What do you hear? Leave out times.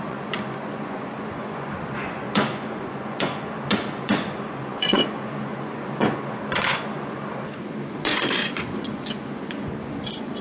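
Irregular clinks and knocks of machined aluminium plates, gearbox housings and hand tools being handled and set down on a workbench, some thirty sharp taps spread unevenly, over a steady low shop hum.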